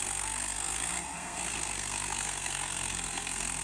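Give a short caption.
Diesel engines of a Mahindra Arjun 555 DI tractor and a JCB 3DX backhoe loader running under load while freeing a mud-stuck loaded trolley.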